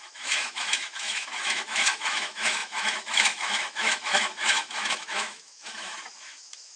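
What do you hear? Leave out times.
Hand saw cutting bamboo: quick, even back-and-forth strokes in four bouts, with brief pauses between them.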